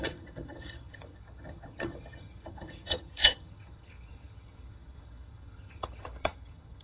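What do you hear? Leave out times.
Scattered metallic clicks and clinks of bolts, spacers and needle-nose pliers being worked in behind a steel rear crossmember, with a few sharper knocks.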